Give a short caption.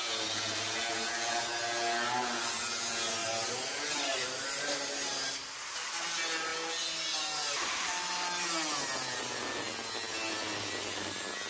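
A handheld power cutting tool running and cutting into a car's steel sill, its pitch sagging and rising as it bites into the metal.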